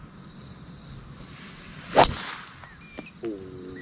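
A golf club striking a golf ball: one sharp crack about two seconds in, led in by the swish of the swing.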